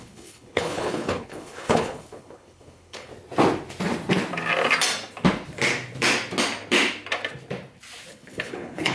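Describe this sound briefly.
Irregular clatter and knocks of metal and hard plastic as a Bosch REAXX jobsite table saw is handled on its stand.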